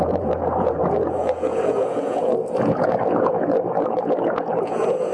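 Muffled underwater sound picked up through a diving camera's housing: steady crackling and scattered clicks. A low hum stops about two seconds in, and a brief hiss comes near the end.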